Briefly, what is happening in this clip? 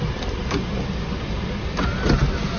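Steady cabin hum of the 2003 Pontiac Vibe's idling four-cylinder engine and running climate fan.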